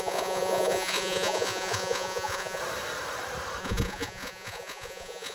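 O gauge model InterCity 125 HST running with its ESU LokSound decoder playing diesel power-car sound through its speaker, together with the wheels running on the track, loudest about a second in as the train passes close and then fading away. A brief low thump about four seconds in.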